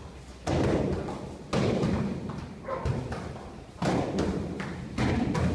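Kicks and strikes smacking into handheld kick pads: four loud hits at irregular gaps, each echoing briefly in a large hall, with a few fainter hits between.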